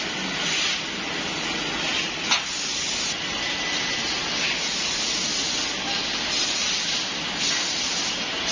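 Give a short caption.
Steady, loud rushing noise of woodworking machinery running.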